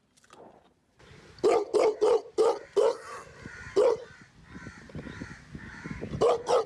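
A dog barking: a quick run of about five barks, a single bark a second later, then another fast run of barks near the end.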